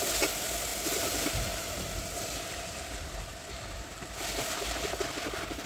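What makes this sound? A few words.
frying food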